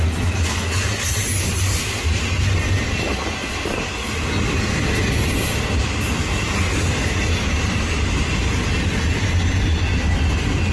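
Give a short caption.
Double-stack intermodal container well cars of a freight train rolling past: a steady, loud rumble of steel wheels on rail with clatter from the cars.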